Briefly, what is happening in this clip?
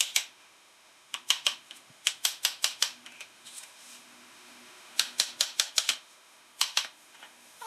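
Wooden mallet tapping the joints of a wooden chair frame together, in quick runs of light knocks with short pauses between.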